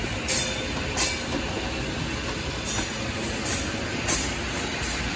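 EP2DM electric multiple unit passing close by: a steady, loud rumble of wheels on rails, with brief high-pitched hisses now and then.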